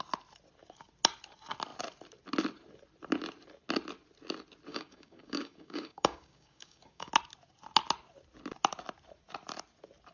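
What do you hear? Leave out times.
Person biting and chewing a lump of white Turkestan chalk.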